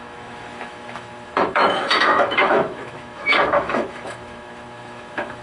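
Half-inch steel threaded rod sliding into and across the vise of a metal-cutting band saw, scraping and rattling in two bursts, then a single click near the end.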